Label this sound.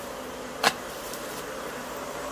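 demolition hammer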